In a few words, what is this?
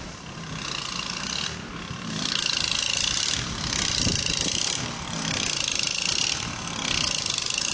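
footsteps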